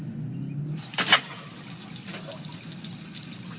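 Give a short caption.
A steady low hum throughout.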